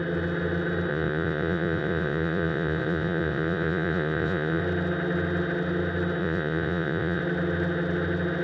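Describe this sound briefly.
Quanum Venture quadcopter's brushless motors and propellers holding a hover, picked up by the onboard camera. The sound is a steady whir of several stacked tones, with a fast flutter in the low end.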